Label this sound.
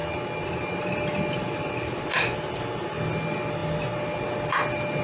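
screwdriver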